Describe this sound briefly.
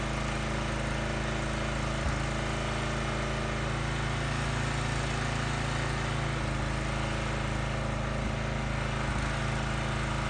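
Gas engine of a Huskee hydraulic log splitter running steadily while firewood rounds are split, with a couple of faint knocks of wood.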